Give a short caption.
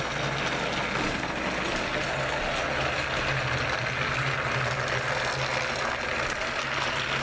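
Battery-powered Trackmaster Royal Spencer toy train running round a plastic track oval, its small electric motor whirring and wheels rattling steadily.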